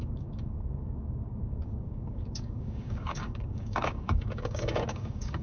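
A dropped drink being opened and handled by hand inside a car cabin: a few sharp clicks and short rustles, the loudest pair about four seconds in, over a steady low rumble.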